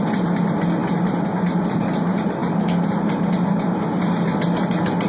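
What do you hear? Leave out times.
Aquarium pump running with a steady low hum, with fast, irregular ticking over it.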